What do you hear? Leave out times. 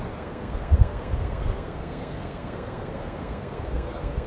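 Outdoor wind ambience: irregular gusts of wind rumbling on the microphone.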